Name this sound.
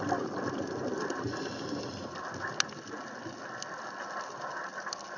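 scuba bubbles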